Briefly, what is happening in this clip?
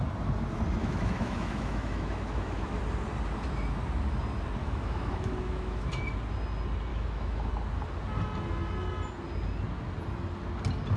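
Caterpillar hydraulic excavator's diesel engine running steadily while it digs soil and loads a dump truck.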